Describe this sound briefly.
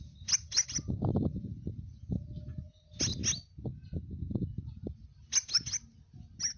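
Caged crimson sunbird (sepah raja) calling vigorously: runs of short, sharp, high-pitched chirps repeated through the whole stretch, over a low background rumble.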